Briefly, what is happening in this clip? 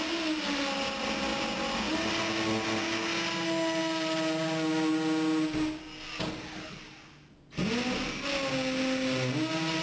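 Cordless drill with a 1/8-inch (2 mm) bit boring into the mortar joints around a glass block. There are three long runs, each spinning up quickly to a steady whine, with short pauses between them.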